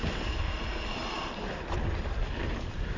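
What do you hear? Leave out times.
Downhill mountain bike running fast over a rough dirt trail: wind buffeting the microphone over the rattle of the bike, with frequent knocks and clatter as it hits bumps and rocks.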